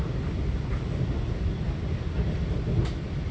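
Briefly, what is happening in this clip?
Cabin running noise of a Taiwan Railways EMU900 electric multiple unit at speed: a steady low rumble of wheels on rail.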